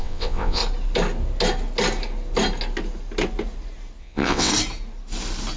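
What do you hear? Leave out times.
Irregular sharp metal clinks and knocks, about a dozen, as a fitting on a new power weeder is tightened by hand.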